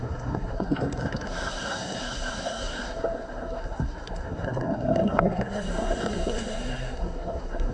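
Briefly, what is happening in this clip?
A scuba diver breathing through a regulator underwater.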